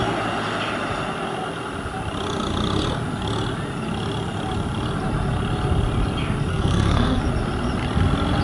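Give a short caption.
Small farm tractor's diesel engine running steadily under load as it works a flooded paddy field.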